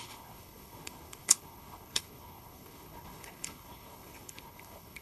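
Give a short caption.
Handling noise of hand tools on a vintage electric drill.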